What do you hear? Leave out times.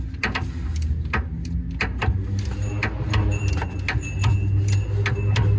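Torque wrench ratcheting as bolts on a VW Vanagon's automatic transmission are tightened to 20 foot-pounds.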